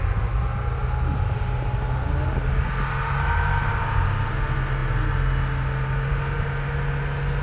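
Ford F-250 pickup's engine running under load as the truck works across a snowy slope: a steady low drone with a faint higher whine over it.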